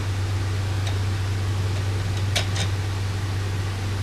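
Steady low hum of workshop background noise, with a few light clicks from parts being handled at the top of a motorcycle rear shock held in a vise: one about a second in, then two close together about two and a half seconds in.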